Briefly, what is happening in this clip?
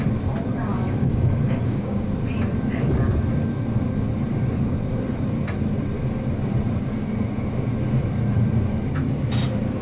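Siemens Avenio low-floor tram running on its track, heard from inside.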